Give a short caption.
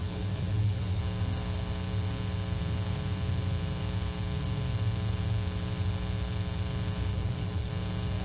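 Steady electrical mains hum with a stack of evenly spaced overtones, unchanging throughout.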